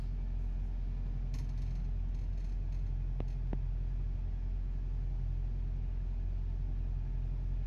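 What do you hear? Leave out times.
Double-decker bus running in slow traffic, heard from inside on the upper deck: a steady low rumble with a few brief sharp clicks and rattles.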